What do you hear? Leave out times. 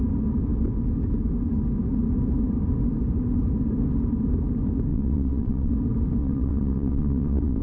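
Wind buffeting the microphone of a camera mounted on a road bike riding at race speed in a group. It makes a loud, steady rumble, with a thin steady whine running under it.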